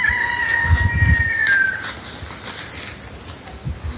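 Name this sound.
rooster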